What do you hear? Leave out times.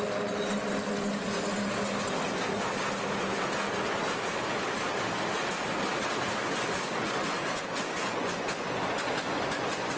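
Freight train hauled by an electric locomotive rolling past close by: a continuous heavy rumble and rattle of wagon wheels with rapid clacks over the rail joints.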